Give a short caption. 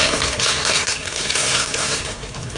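Plastic bubble wrap and packaging crinkling and rustling in irregular spells as a handbag is handled on it, with scattered small clicks from the bag's metal zippers and hardware.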